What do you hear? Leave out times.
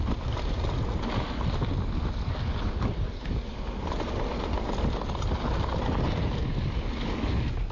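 Wind buffeting a bike-mounted action camera's microphone over the rumble and rattle of a Specialized Stumpjumper Evo mountain bike rolling fast down a dirt trail.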